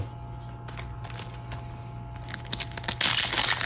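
Foil wrapper of a Topps MLS soccer card pack crinkling loudly as it is torn open by hand, starting about three seconds in. Before that there are only a few faint clicks.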